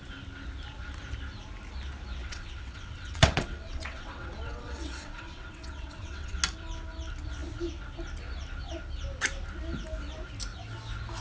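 Chickens clucking in the background, in short scattered calls. A few sharp clicks and smacks of eating chicken feet come over them, the loudest about three and a half seconds in.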